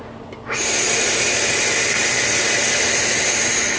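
A long drag on a DotMod Petri RTA vape tank: a steady hiss of air drawn through the tank's airflow while the coil fires. It starts about a second in and cuts off near the end.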